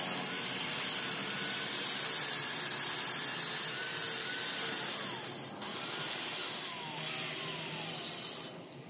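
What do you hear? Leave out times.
Electric angle grinder with an abrasive disc grinding the broken end of a steel truck front axle beam: a steady, hissing grind with the motor's pitch sagging and recovering under pressure.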